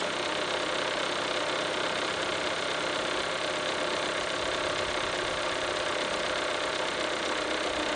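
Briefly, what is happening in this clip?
Mini Cooper Countryman R60's four-cylinder engine idling steadily with the heater on full, warming up while its refilled coolant system bleeds itself.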